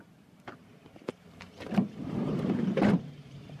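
A few soft clicks, then about a second of rising rustle and handling noise with a faint low hum, ending in a single loud thump about three seconds in.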